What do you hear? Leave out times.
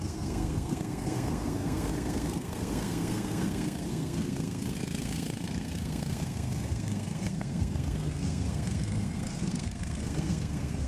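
Honda-engined racing karts running on the track, engine pitch rising and falling with the throttle.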